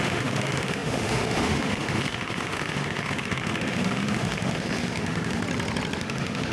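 Several ride-on lawn mowers and garden tractors racing past, their small engines running together in a steady, overlapping buzz whose pitch shifts as machines go by.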